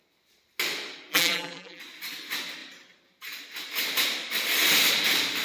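Stainless steel surgical instruments (forceps and scissors) clattering and clinking together as they are picked up and sorted in bunches on a steel instrument trolley. It starts suddenly about half a second in, dips briefly near the middle, then goes on loudly.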